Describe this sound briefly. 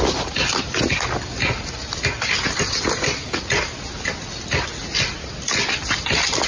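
Footsteps crunching and rustling in dry leaf litter, with scattered quiet crackles as the ground is trodden.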